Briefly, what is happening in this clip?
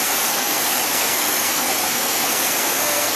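Heavy rain pouring down steadily, with runoff streaming off the edge of a shelter roof: a dense, even rush that doesn't let up.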